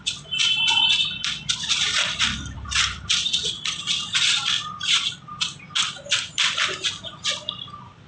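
Dry fallen leaves crackling and rustling in quick, irregular crackles as a stick is dragged and poked through the leaf litter and a puppy scrabbles and pounces in it. The crackles thin out near the end.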